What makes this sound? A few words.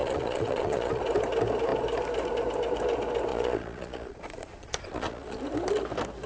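sewing machine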